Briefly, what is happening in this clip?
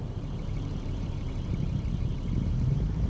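Toyota Land Cruiser 80 Series's 4.5-litre straight-six engine running and pulling away slowly.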